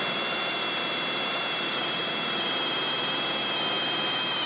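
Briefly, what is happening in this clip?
Cordless power driver spinning an 8 mm socket to drive a self-tapping screw into the strut tower.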